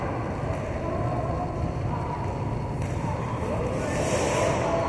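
Roller hockey play: a steady rumble of roller-skate wheels on the rink floor, with players' voices calling out. A brief hiss comes about four seconds in.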